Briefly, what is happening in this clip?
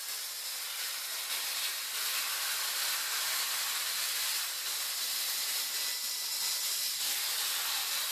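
Water spraying from a hand-held shower head onto a bathtub floor: a steady hiss of falling water with scattered louder splashes.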